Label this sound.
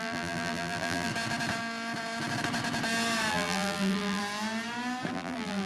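car engine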